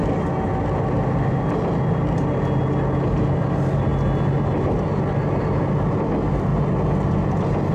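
Haimo 295 diesel railcar running along the line, its engine giving a steady low drone over the rumble of the wheels on the track.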